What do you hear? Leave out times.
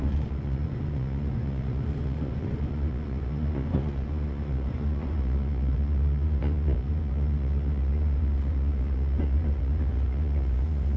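Train running on rails: a steady low rumble.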